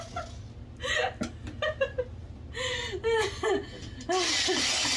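A person laughs in short bursts. About four seconds in, a corded electric drill starts and runs steadily, driving screws into the wooden enclosure frame.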